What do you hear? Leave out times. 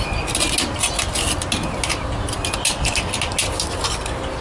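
Knife blade scraping heavy corrosion off a semi-truck battery cable's terminal lug in quick, short scratchy strokes.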